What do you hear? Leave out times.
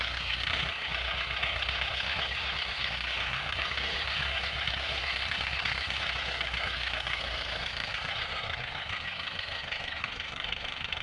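Ursus C-360 tractor's diesel engine running while its front loader drives up to a silage pile, cuts out a block and lifts it.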